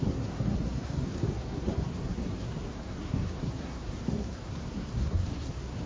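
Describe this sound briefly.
Steady rain with rolling thunder.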